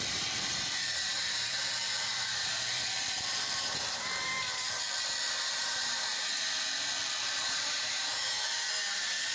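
Air-powered cut-off grinder running steadily under load, its wheel cutting through the steel hub of a condenser fan blade to free it from an old fan motor's shaft, with a constant high hissing grind.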